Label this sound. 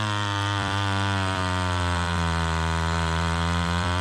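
chainsaw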